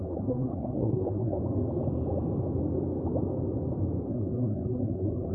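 Underwater ambience: a steady low rumble with gurgling and many short, bubbly upward chirps.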